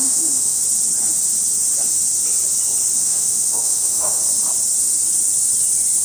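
Steady, high-pitched hiss of a summer cicada chorus, unbroken throughout. A few faint, brief sounds come and go about three and a half seconds in.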